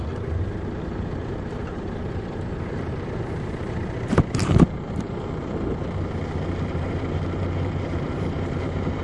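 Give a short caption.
Inside a transit coach near the back, its Detroit Diesel Series 60 inline-six diesel running with a steady hum.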